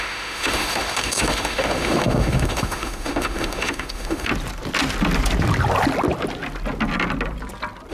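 Outdoor handling noise from a photographer at work in snow: jacket and gear rustling and crunching, with a few sharp clicks. It grows quieter near the end.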